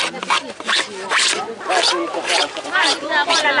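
Dried banana leaf being scraped by hand in short, even strokes, about two a second, as thin green strips curl off the leaf surface in the making of doba. Voices talk faintly underneath.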